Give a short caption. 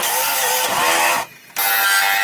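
Drill bit in a lathe's tailstock chuck boring into a spinning resin blank with golf balls cast in it: a loud cutting hiss with shifting squealing tones.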